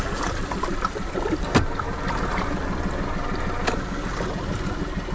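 Small tiller outboard motor running steadily at low trolling speed, with two sharp knocks in the aluminum boat about two and four seconds in.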